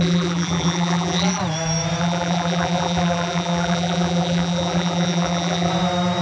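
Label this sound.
drone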